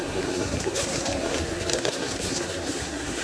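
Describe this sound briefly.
Wind buffeting the phone microphone over a steady wash of sea surf, with a few brief handling rustles.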